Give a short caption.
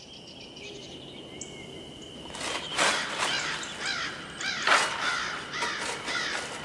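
Intro ambience of a Goa trance track.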